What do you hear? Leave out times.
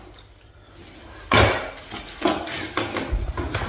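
Knocks and clatter of things being handled close to the microphone.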